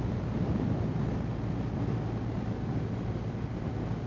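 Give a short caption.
BMW R1250R's 1254 cc boxer twin running under way, heard with wind noise from riding.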